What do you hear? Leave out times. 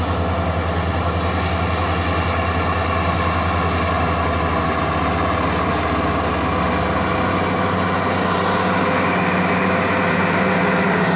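Heavy diesel engines of a Hino 500 FM260JD dump truck and a crawler bulldozer running, as the truck's tipper bed lifts to dump its coal.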